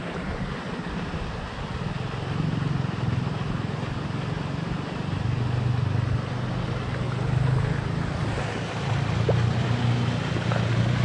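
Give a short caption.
Shallow river water rushing and splashing around the legs of someone wading across, with a steady low rumble of wind on the microphone.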